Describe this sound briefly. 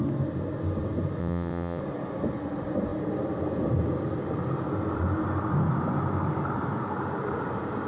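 Underwater lake ambience heard through a GoPro's waterproof housing: a steady low rumble of moving water.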